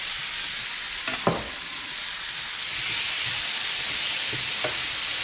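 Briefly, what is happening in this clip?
Onion and garlic frying in olive oil in a pan, a steady sizzle.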